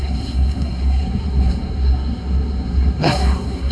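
Outdoor background with a low, steady rumble and no distinct events. A short spoken word comes near the end.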